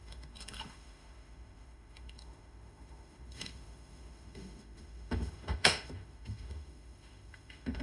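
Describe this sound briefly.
Seasoning being measured into a metal saucepan: a metal measuring spoon clinking and knocking against the pan, with small splashes of liquid as it is tipped in. There are a few sharp clinks.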